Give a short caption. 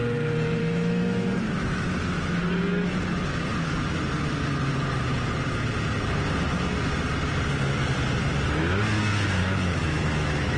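Two-stroke snowmobile engines running at low speed: the 1980 TX340's own engine, with other race sleds idling and revving around it. Several engine tones sound at once.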